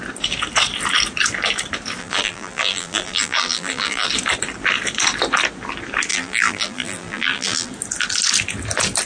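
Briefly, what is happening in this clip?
Close-miked eating sounds of a person biting and chewing dumplings: a steady stream of small wet mouth clicks and smacks at an irregular pace.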